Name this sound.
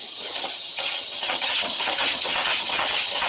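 sewer camera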